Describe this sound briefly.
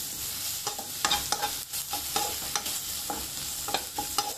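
A metal spoon scrapes and taps around a non-stick kadai while stirring a frying onion-tomato masala, over a steady sizzle of hot oil. The masala is being sautéed with chilli powder until the raw spice smell cooks off.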